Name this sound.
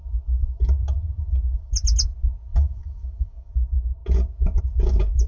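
blue tit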